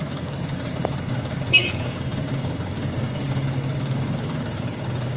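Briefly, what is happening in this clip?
Diesel engine of a Mitsubishi Canter light dump truck running steadily at idle while its tipper body is raised to unload sand.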